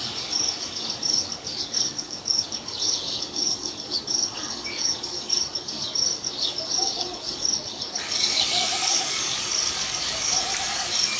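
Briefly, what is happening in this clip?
Morning bird chorus of scattered chirps over a steady, rapidly pulsing high insect drone.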